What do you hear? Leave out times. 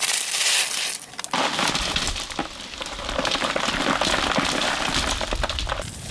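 Broken bricks, stones and lumps of tar clattering and crunching against each other as they are tipped and spread as gravel along the bottom of a greywater trench.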